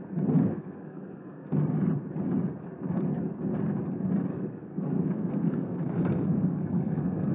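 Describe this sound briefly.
Light aircraft's propeller engine and airframe heard from inside the cockpit during a rough landing on a grass strip.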